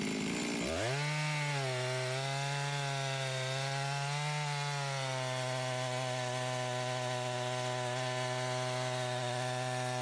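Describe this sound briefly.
Stihl two-stroke chainsaw running at full throttle while ripping timber lengthways, its engine note sagging and wavering under the load of the cut.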